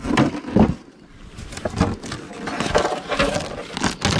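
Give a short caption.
Honeybees buzzing in a steady hum over an opened hive, with the crinkling of a plastic cover sheet being peeled off the frames.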